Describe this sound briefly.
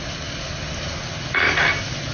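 Chicken frying quietly and steadily in ghee in a nonstick wok.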